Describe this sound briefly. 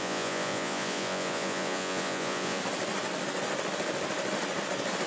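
Automatic concrete block making machine running.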